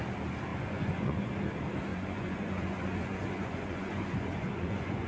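A small boat's engine running steadily with a constant low hum, mixed with wind and water noise.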